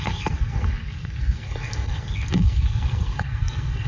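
A few soft taps and clicks as raw chicken pieces are put by hand into a clay cooking pot, the loudest about two and a half seconds in, over a steady low outdoor rumble.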